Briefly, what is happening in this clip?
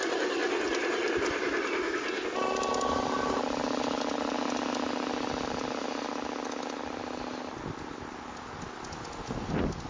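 A 1:25-scale garden-railway model railcar running on outdoor track, its electric motor and gearing giving a steady humming whine with light ticking from the wheels.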